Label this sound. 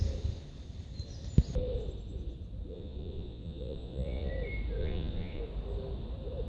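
pigeon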